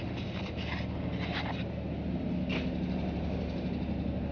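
A steady low mechanical hum with a few faint clicks. The hum grows a little louder midway.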